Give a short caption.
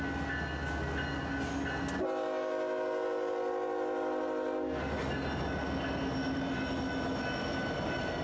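BNSF diesel freight locomotives passing close under power, the engines running with a low rumble and a steady whine, while a locomotive air horn sounds in a series of long blasts.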